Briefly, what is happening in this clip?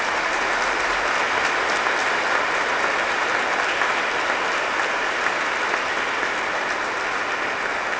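A large congregation applauding in a cathedral.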